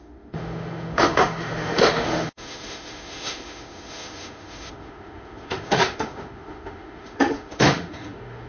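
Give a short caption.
Kitchen handling sounds: sharp clinks and knocks of stainless steel trays, a lid and bowls being picked up and set down.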